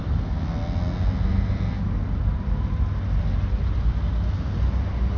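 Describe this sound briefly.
Wind rumbling on the action-camera microphone, a steady low rumble that rises and falls unevenly.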